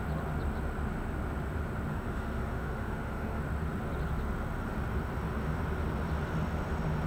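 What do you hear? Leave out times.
Antonov An-26's twin turboprop engines running on the ground, a steady low drone.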